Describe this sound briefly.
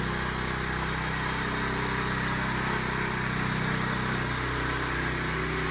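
Small gasoline engine of a walk-behind power trowel running steadily as its rotating blades finish a fresh concrete slab.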